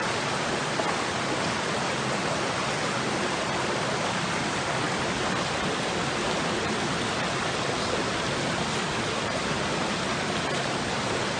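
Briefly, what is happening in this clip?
Mountain stream flowing, a steady rush of water.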